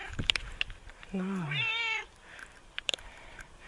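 A domestic cat meows once, about two seconds in, while waiting to be fed. A few sharp clicks and knocks come about half a second in and again near three seconds.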